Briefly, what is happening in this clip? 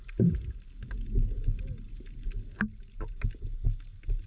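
Muffled underwater noise from a camera held in shallow sea water: a steady low rumble of water moving around the housing.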